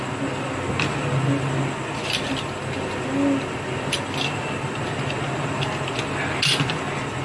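Metal fork tines pressing the edges of a samosa pastry and tapping on a foil-lined surface: a few light clicks and taps, with one sharper click near the end, over a steady low hum.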